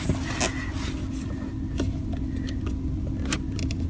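Steady low hum of a car idling, heard from inside the cabin, with a few faint clicks.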